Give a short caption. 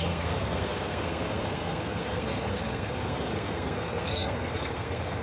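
Diesel tractor engine running steadily.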